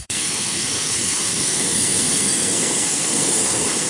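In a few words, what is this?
machine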